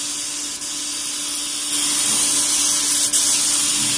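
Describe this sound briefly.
DeVilbiss GTi Pro gravity-fed spray gun hissing with compressed air as blue 2-pack base coat is sprayed in long steady passes.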